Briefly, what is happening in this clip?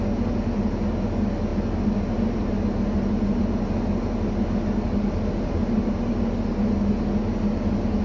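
Steady hum of a ČD class 640 RegioPanter electric multiple unit standing at a platform, heard from the driver's cab.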